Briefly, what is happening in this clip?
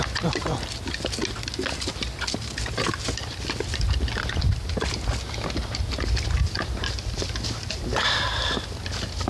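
Footsteps and dog paws knocking on the wooden planks of a narrow woodland boardwalk.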